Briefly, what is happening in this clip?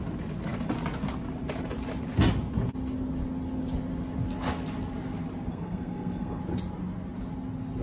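Kitchen cupboard doors opening and closing, with three sharp knocks and scattered clicks and rattles, over a steady low hum.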